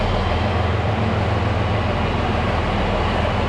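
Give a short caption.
Diesel tractor engine running steadily under load while towing a field cultivator, with strong low engine tones.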